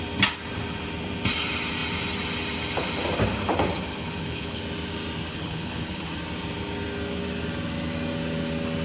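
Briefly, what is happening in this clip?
HOMAG BOF 311 Venture 15L CNC machining centre standing with a steady hum.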